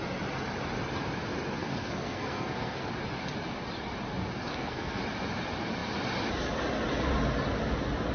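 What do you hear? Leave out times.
Steady outdoor ambience, an even wash of noise with no distinct events.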